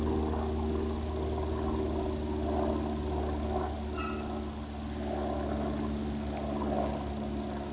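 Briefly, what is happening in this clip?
A steady low engine-like hum runs throughout, with faint, intermittent baying of a distant beagle pack running a rabbit over it.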